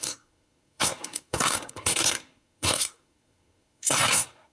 metal keys
A bunch of keys, with some big iron ones included, being grabbed and thrown on a counter. First plain counter and then with a newspaper in between.